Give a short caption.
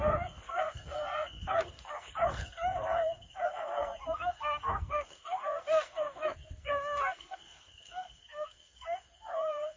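A pack of about a dozen beagles baying together while running a rabbit: many overlapping, wavering cries and yelps that keep breaking off and starting again.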